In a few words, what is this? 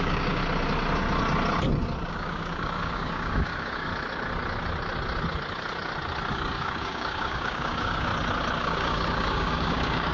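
truck engine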